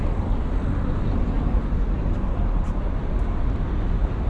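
Steady road traffic noise at a city junction: a continuous low rumble of passing vehicles.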